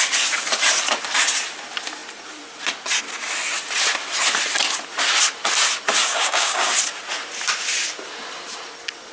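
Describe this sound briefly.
Hands rubbing and handling a leather seat cover backed with muslin on a worktable.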